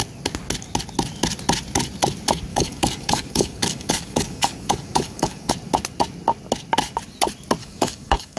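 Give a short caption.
Wooden pestle pounding chillies and garlic in a wooden mortar.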